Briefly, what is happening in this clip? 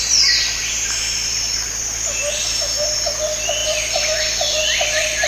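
Birdsong ambience: many birds chirping in quick, high, downward-sliding calls.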